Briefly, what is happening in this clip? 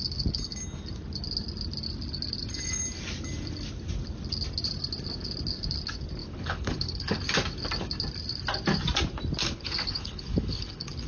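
Night insects chirring steadily at one high pitch.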